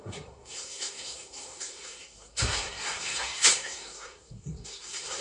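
Water running faintly from a tap as hands are washed, with a few dull knocks, and the running getting steadier near the end.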